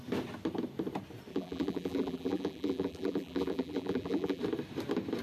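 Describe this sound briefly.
Screwdriver working at a twin-tub washing machine's black plastic base: a fast, uneven run of sharp knocks and rattles from the hollow plastic housing.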